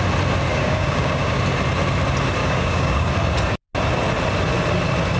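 Turbocharged diesel engine of an International 1066 pulling tractor running hard under load as it pulls the sled, a loud steady drone with a steady high whine above it. The sound cuts out for a split second about four seconds in.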